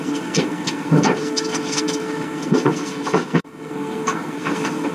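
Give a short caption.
A few light clicks and knocks.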